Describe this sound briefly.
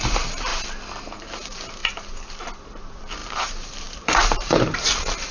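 Plastic shrink-wrap being torn off a sealed cardboard box of trading cards and crinkled in the hands.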